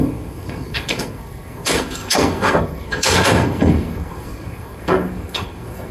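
Vintage foot-operated spot setter clunking as it presses 3/8-inch spots into leather: a handful of sharp metallic clunks and clicks at irregular spacing, the loudest group about two to four seconds in.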